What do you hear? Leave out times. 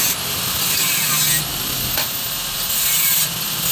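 Hand work on a motorcycle's metal frame.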